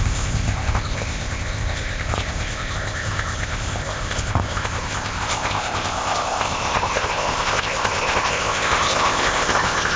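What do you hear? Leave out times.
Water gushing from two pump-fed irrigation pipe outlets into a flooded rice paddy.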